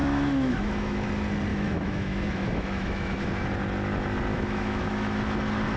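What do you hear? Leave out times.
Yamaha MT-15 V2 motorcycle's 155 cc single-cylinder engine under acceleration, its pitch rising.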